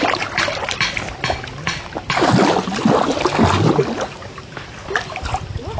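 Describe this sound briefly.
Creek water splashing and sloshing around a person wading and swimming, in three bouts.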